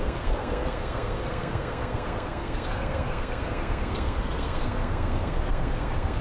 Soundscapes > Nature
20250312 Collserola Birds Quiet Calm
Birds, Calm, Collserola, Quiet